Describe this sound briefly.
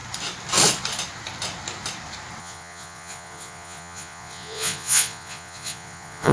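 Metal engine parts of a Cannondale 440 engine clinking and knocking as they are handled and pulled apart during disassembly: a few sharp, separate knocks with quiet between them.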